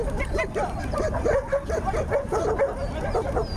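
Many dogs barking and yelping at once: a dense, overlapping chorus of short barks with no let-up.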